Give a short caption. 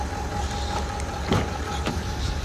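A few short clicks and knocks.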